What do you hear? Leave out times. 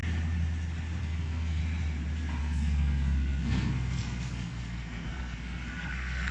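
Floating solar aeration pump running in the pond with a steady low hum.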